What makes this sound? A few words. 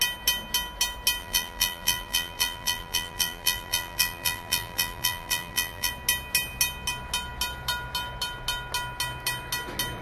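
crossing bell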